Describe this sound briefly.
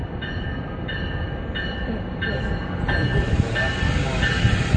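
MARC bilevel commuter train arriving at a platform.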